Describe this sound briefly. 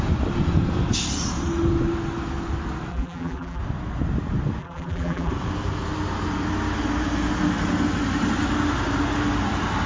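Road traffic passing, cars and a heavy truck, with engine hum rising and fading as they go by, under strong gusty wind rumbling on the microphone.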